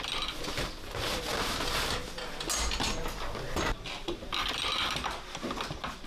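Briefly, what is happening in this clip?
Chrome tubular frame and padded parts of a portable dental chair being handled and fitted together: a stream of metal clicks, clacks and rubbing.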